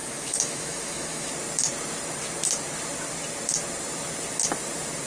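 Computer mouse clicks, sharp and about one a second, several in quick double pairs, over a faint steady hum.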